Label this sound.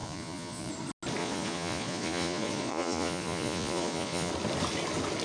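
wok stirring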